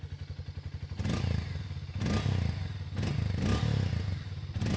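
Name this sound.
motorcycle engine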